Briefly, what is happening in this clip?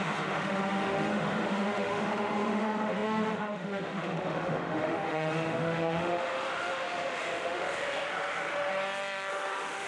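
A pack of pure stock race cars running hard together, many engine notes overlapping.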